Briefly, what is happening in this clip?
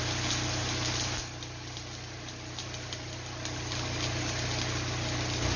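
Stick welding with 7018 electrodes: the arc crackles and sputters over the steady running of a gasoline engine-driven welder.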